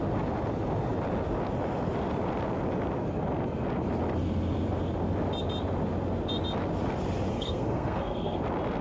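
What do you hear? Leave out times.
Loud wind buffeting the microphone of a moving motorcycle, over the steady low hum of its engine.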